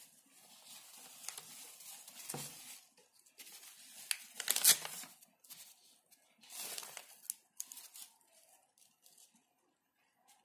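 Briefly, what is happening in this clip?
Glossy magazine paper torn by hand into small pieces in short, irregular rips, with crinkling as the pieces are handled.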